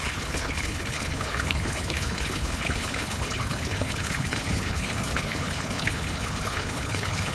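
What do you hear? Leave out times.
Water trickling and splashing steadily into a backyard garden pond.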